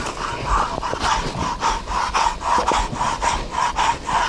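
Curry comb rasping over a horse's coat in quick, even strokes, about three a second, working loose dust and shed hair.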